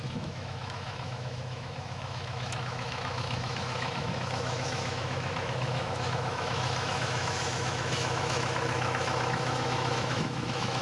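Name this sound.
diesel locomotive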